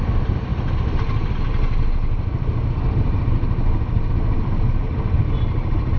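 Royal Enfield Bullet 500's single-cylinder engine running as the motorcycle rides along, a steady low rumble heard from the bike.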